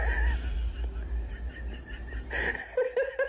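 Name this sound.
cat, laughter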